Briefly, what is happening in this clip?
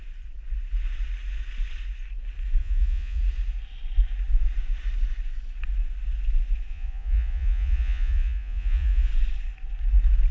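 Wind buffeting an action camera's microphone during a fast ski run downhill, a heavy low rumble that swells and dips, with the hiss of skis sliding over packed snow.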